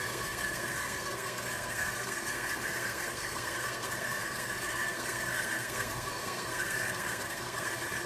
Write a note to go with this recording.
Here the sound of a process that is described with the german word: anschwänzen - translation says: sparging - but I am not so sure. In this process the brew master fills in water inside the brewing tank from inside thru a kind of shower. Heinerscheid, Cornelyshaff, Brauerei, anschwänzen, Hier das Geräusch von dem Prozess, der mit dem deutschen Wort "anschwätzen" beschrieben wird. Dabei füllt der Braumeister Wasser in den Brautank durch eine interne Dusche. Heinerscheid, Cornelyshaff, aspersion, Maintenant le bruit d’un processus qui porte en allemand le nom de : anschwänzen – la traduction est : asperger. Au cours de ce processus, le maître brasseur injecte de l’eau à l’intérieur de la cuve de brassage par une sorte de douche.